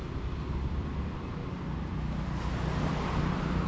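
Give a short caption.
Small surf breaking on a sandy beach.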